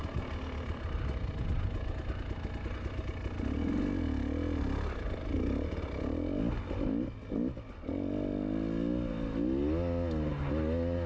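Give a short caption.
A 300 cc dirt bike's engine being ridden on a rough trail, its revs rising and falling over and over as the throttle is worked.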